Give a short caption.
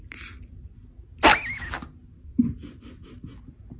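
Long-haired Chihuahua making small nose and mouth sounds, soft snuffles and lip-smacking ticks.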